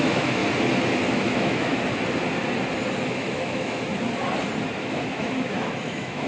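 Express passenger train's coaches rolling past close by: a steady rumble and rattle of steel wheels on the rails, slowly easing off.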